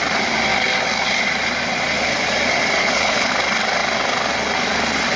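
Search-and-rescue helicopter with a shrouded (fenestron) tail rotor hovering just above the ground as it comes in to land: steady, loud turbine and rotor noise.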